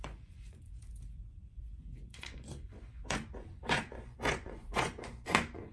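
Dressmaking shears cutting through fabric: one snip at the start, then from about two seconds in a run of sharp cuts about two a second as the blades close through the cloth.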